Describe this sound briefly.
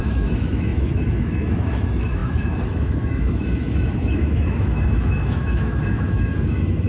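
BNSF freight train rolling past: a steady, loud rumble of railcars on the rails, with a few faint high steady tones from the wheels over it.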